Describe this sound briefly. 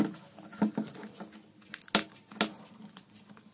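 Handling noise of a leatherette headphone earpad being pressed and tucked onto its plastic ear cup: scattered soft clicks, taps and rubbing.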